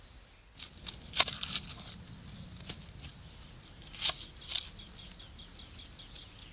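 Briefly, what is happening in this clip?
Kitchen knife cutting through red onions onto a wooden stump chopping block.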